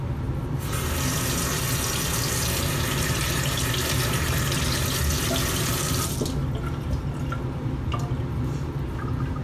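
Bathroom sink tap running for about five seconds, then shut off.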